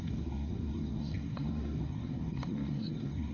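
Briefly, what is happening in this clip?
Outdoor ambience: a steady low rumble of background noise, with faint, scattered short bird chirps and a constant high-pitched whine.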